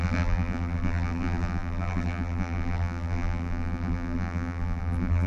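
SM42 diesel shunting locomotive running as it moves slowly with a few wagons: a steady low engine rumble.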